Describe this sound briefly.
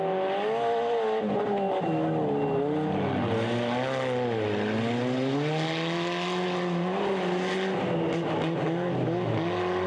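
Engines of stock front-wheel-drive derby cars revving up and down as they race round a dirt track. Their pitch rises and falls repeatedly as the cars speed up and lift off through the turns.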